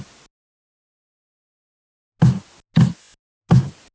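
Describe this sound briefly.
Short, sharp clicks of a computer being worked as a PDF is scrolled.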